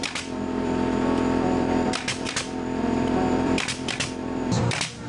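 DeWalt 18-gauge pneumatic brad nailer firing about seven sharp shots, mostly in pairs a second or two apart, driving nails into wooden door trim. Under them an air compressor hums steadily and cuts off near the end.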